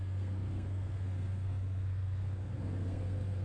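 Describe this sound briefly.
Diesel locomotive running steadily, heard from inside the cab: a loud, even low hum.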